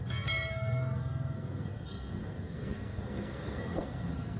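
Steady street-traffic rumble with a single vehicle horn sounding one held note for just over a second near the start. There is a short sharp click a little after three and a half seconds in.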